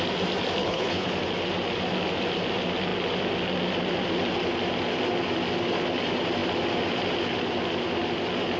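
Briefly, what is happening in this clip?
Şahveli 3B-45 tilting hummus machine running loud and steady, its motor and blades grinding boiled chickpeas into hummus in the closed bowl.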